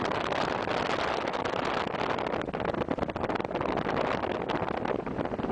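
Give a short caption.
Wind buffeting the microphone of a camera held at a moving car's window, over the car's road and engine noise.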